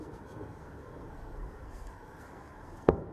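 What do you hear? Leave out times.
Distant fireworks shells exploding.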